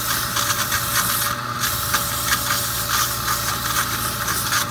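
Lathe motor running steadily while 400-grit sandpaper is held against the spinning leather cue tip and ferrule: an even sanding hiss over the motor's hum.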